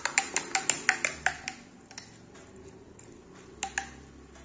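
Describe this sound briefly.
Metal spoon clinking against a drinking glass while stirring fennel seeds in water: scattered single clinks.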